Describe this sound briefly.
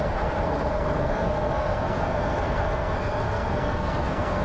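Steady running noise of a vehicle under way: a constant low rumble with an even hum over it, unchanging throughout.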